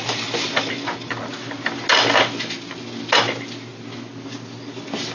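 Plastic toys on a baby jumper's activity tray clicking and clacking as a baby's hand works them, with three sharp knocks around the middle.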